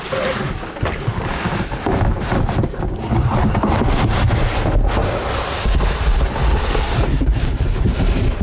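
A cardboard computer-case box scraping and rustling as it is slid up and off the styrofoam end caps packed around the case. The rubbing noise runs without a break and turns heavier and lower from about two seconds in.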